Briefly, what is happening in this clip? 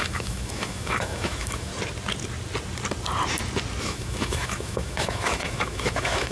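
Close-miked chewing and mouth sounds of someone eating a bento.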